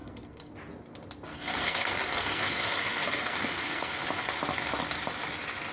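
Cumin seeds crackling softly in hot oil in a kadhai, then a sudden loud sizzle a little over a second in as sliced onions are tipped into the oil. The sizzle slowly eases off, with light knocks and scrapes of a wooden spatula stirring the onions.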